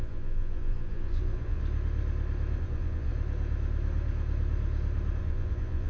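Boat engine running steadily as the boat gets under way, its low note shifting about a second in.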